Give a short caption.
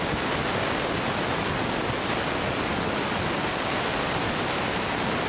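A steady, even hiss of outdoor background noise.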